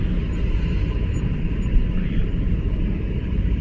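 Steady, noisy low rumble under a space-mission radio broadcast, muffled with no highs, with a faint voice about two seconds in.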